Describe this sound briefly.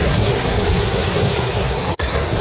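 Outdoor street ambience: a steady low rumble with a buzzing edge.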